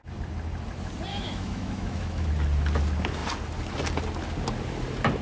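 A car engine running with a low, steady rumble that grows louder around the middle. Scattered clicks and knocks come in the second half.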